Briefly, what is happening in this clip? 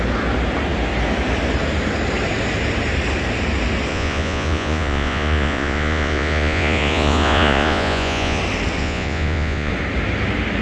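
City street traffic.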